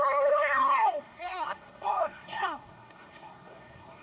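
Several high-pitched voices yelling at once for about a second, then three short single shouts.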